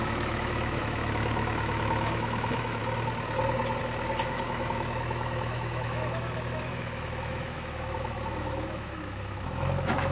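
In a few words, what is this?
backhoe loader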